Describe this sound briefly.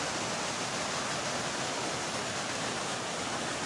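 The Roaring River cascading over boulders at the Alluvial Fan waterfall: a loud, steady rush of white water.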